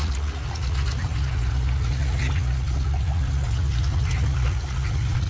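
Water trickling and pouring steadily into a garden fish pond, over a low steady hum that stops near the end.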